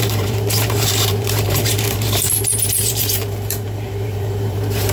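Hands handling small plastic items and packaging: light rustling, then a quick cluster of clicks and taps a little past halfway, over a steady low hum.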